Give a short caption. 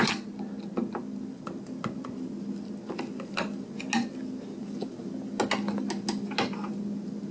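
Irregular light metallic clicks and taps from hand tools and loose parts on a Seeburg 100 jukebox mechanism as it is worked apart.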